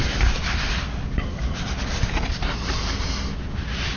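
Paper rustling as sheets are shuffled and turned at a lectern, with a couple of soft knocks near the start.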